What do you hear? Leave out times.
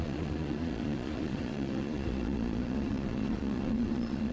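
Scania DC09 five-cylinder diesel engine of a Scania K250 UB city bus, heard from inside the passenger cabin while the bus is driving.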